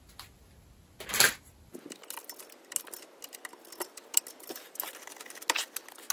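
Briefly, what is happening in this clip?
Hands handling bicycle parts during disassembly.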